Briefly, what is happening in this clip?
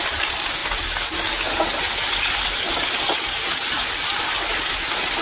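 Ridge gourd pieces sizzling in hot ghee in a steel kadai, a steady hiss, with a few light clicks of a metal spatula stirring them.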